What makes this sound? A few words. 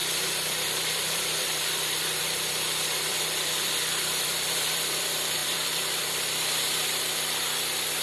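bandsaw sawmill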